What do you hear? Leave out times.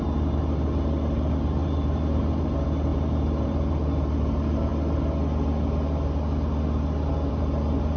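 Kubota BX2380 sub-compact tractor's three-cylinder diesel engine running steadily under load, driving a front-mounted Kubota BX2816 snowblower as it cuts through deep snow and throws it from the chute.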